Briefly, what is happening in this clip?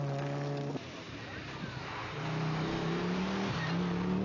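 Rally car engines revving hard, their pitch climbing and dropping through gear changes as the cars pass at speed, over several cut-together passes.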